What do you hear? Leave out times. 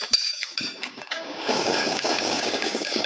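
A man slurping noodles and sauce straight from the rim of a tipped ceramic bowl, in two long noisy pulls. Between them, chopsticks click and scrape against the bowl.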